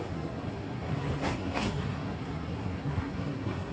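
Freight train of covered hopper cars rolling past with a steady rumble of steel wheels on rail. About one and a half seconds in, two sharp clacks come in quick succession from the wheels.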